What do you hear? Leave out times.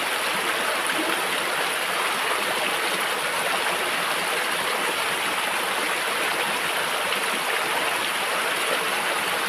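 Shallow rocky stream running steadily, an even rush of water flowing over stones.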